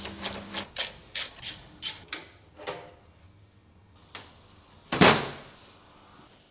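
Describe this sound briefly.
Workshop clatter of metal motorcycle exhaust parts being handled: a quick run of about ten clicks and knocks.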